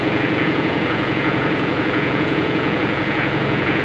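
TCM forklift's engine idling steadily, an even, unchanging drone.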